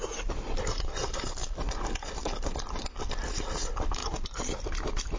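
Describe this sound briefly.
Close-miked slurping and chewing of wide glass noodles and rice: wet, sticky mouth smacks and slurps, irregular and continuous.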